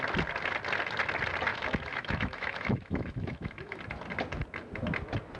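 Stadium crowd applauding and cheering after a marching band performance, thinning out about halfway through to scattered claps.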